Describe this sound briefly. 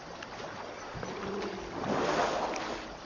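Muddy water sloshing and splashing around wading Asian elephants.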